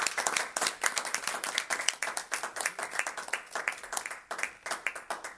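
A small group applauding by hand, the clapping thinning out over the last couple of seconds and ending with one last clap.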